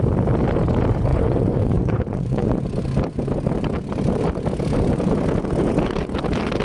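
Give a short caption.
Quad bike (ATV) engine running on sand, with wind buffeting the microphone.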